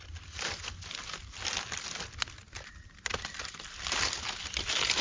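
Dry fallen leaves crackling and rustling in irregular bursts as gloved hands work through the leaf litter to cut and lift a mushroom, busiest near the end.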